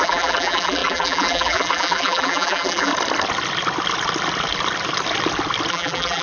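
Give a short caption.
Water from a small spring trickling steadily over the ground, an even splashing with many small drips and ticks.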